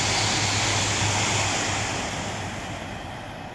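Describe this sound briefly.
H5 series Shinkansen coupled with an E6 series passing through the station at speed without stopping.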